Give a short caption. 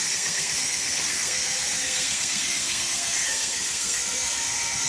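Tata Ace mini truck's engine idling steadily.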